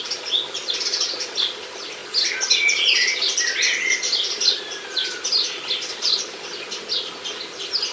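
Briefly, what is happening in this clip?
Garden birds calling and singing: a dense run of quick high chirps throughout.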